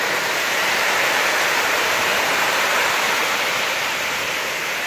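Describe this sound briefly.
Small sea waves breaking and washing up a sandy beach.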